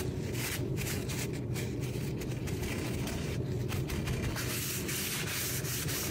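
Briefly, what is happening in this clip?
Paper towel rubbing briskly back and forth over cast iron stove grates, working stove polish over the metal in quick repeated strokes, over a steady low hum.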